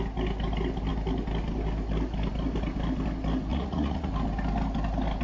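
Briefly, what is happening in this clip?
2015 C7 Corvette's 6.2-litre LT1 V8 with a Texas Speed Stage 2 camshaft, idling steadily through its quad-tip exhaust with a pulsing beat.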